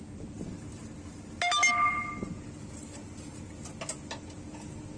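A steady low hum of a running engine. About one and a half seconds in, a sharp metallic clink rings briefly, and a few lighter clicks follow around four seconds in.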